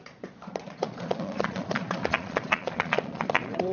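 Hand clapping: many quick, uneven claps from a few people, with a brief voice near the end.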